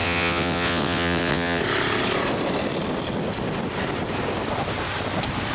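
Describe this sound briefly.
Wind rushing over the microphone of a moving camera, with a steady low rumble from the vehicle carrying it.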